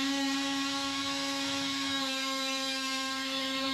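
Milwaukee cordless cutting tool running with a steady motor hum as it cuts through drywall along a traced line. Its pitch shifts slightly as the load changes, about a third of a second in and again about two seconds in.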